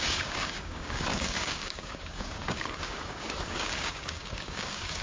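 Footsteps and rustling through leafy undergrowth and dead-leaf litter, with two louder brushes, one just after the start and one about a second in, over a steady hiss.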